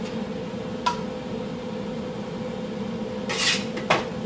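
Kitchen knife and fingers working seasoning on a metal baking sheet: a light tap about a second in, then near the end a brief scrape and a sharp clink of metal on metal, over a steady low hum.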